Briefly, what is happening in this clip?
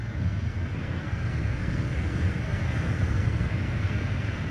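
Wind buffeting the microphone, with road and tyre noise, from a Volta BCN Sport electric motorcycle being ridden. There is no engine note.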